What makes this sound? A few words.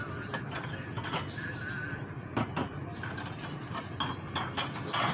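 cutlery on bowl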